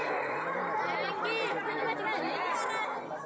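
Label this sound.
chatter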